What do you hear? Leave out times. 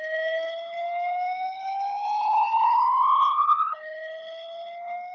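Fire alarm wall speaker-strobe, driven by a relay-triggered MP3 player board, sounding a slow-whoop evacuation tone.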